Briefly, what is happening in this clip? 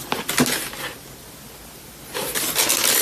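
Tissue paper in a cardboard shoebox rustling and crinkling as a sneaker is handled and laid back in it, with a few light taps of the shoe.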